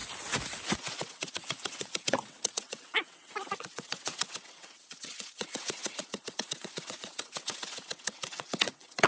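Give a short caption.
A hand digging tool chopping repeatedly into the earth and roots around bamboo shoots.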